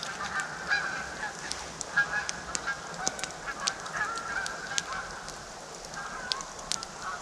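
A flock of geese honking faintly as it flies past, the calls repeating in short runs.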